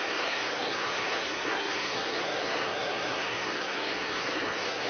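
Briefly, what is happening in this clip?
Harrier jump jet's Rolls-Royce Pegasus vectored-thrust turbofan running at high power as the jet hovers and turns in slow flight. It makes a loud, steady jet noise with whining tones that drift slightly in pitch.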